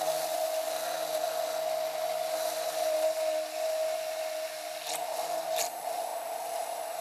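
Handheld immersion blender running steadily with a constant motor whine, its blade whipping oil, vinegar and Dijon mustard into an emulsified vinaigrette. A few brief clicks come about four and a half and five and a half seconds in.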